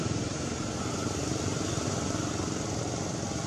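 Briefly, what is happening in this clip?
A steady engine-like rumble with hiss, as of a motor running nearby.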